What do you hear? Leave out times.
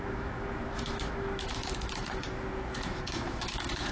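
Typing on a computer keyboard, keystrokes coming in several quick bursts separated by short pauses.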